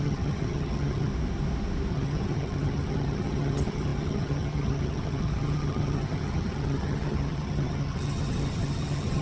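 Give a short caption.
Steady rumble of steel wheels on rail heard from inside a Bombardier bilevel cab car of a Sounder commuter train running at speed.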